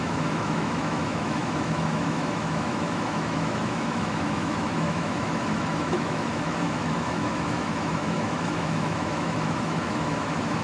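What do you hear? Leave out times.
Steady electric fan hum: an even whir with a low drone and a faint higher tone, unchanging throughout.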